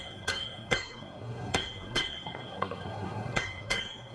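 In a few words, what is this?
hammer on anvil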